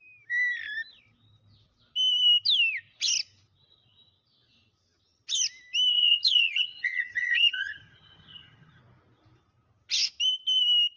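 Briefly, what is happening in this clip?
Oriental magpie-robin singing.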